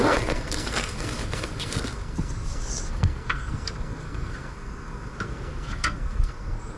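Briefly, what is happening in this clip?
Hands handling a manometer's rubber hose and its fittings while hooking it to a furnace gas valve: scattered small clicks and rattles.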